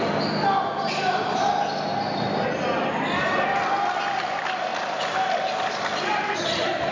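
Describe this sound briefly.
A basketball bouncing on a hardwood gym floor in repeated dribbles, with players' and spectators' voices, all echoing in the gym.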